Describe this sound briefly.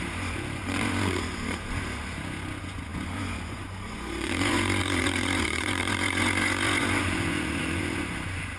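ATV (quad bike) engine revving hard on an onboard ride over a rough dirt track, rising and easing in long pulls as the throttle opens and closes. Rattling knocks from the machine bouncing over bumps.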